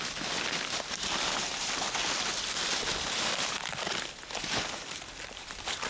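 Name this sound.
footsteps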